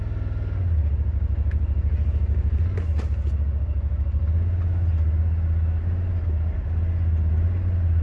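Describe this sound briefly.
Yamaha RMAX 1000's parallel-twin engine heard from inside the cab, a steady low drone as engine braking holds the side-by-side back at a walking pace on a steep rocky descent in high range.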